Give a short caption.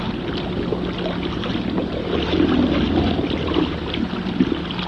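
Kayak paddle strokes splashing water beside the hull in a steady rhythm, with wind on the microphone. Scattered sharp knocks, as of the paddle striking the kayak.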